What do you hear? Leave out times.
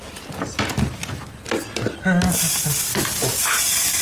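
Metal tongs clicking and scraping.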